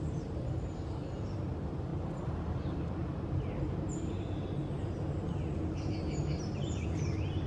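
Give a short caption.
Wild birds chirping and calling in the treetops.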